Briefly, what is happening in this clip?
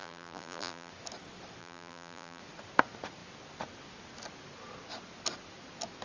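Scattered light taps and clicks of fingers handling an iPhone on a wooden desk.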